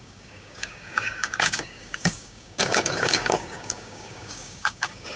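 Light clicks and taps of wooden coloured pencils and small plastic items being handled and set down on a desk, with a short cluster of clatter about three seconds in.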